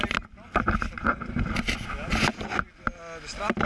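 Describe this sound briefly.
Brief indistinct voices over rustling and several sharp knocks from clothing and gear handling a body-worn camera, with a low rumble of wind on the microphone.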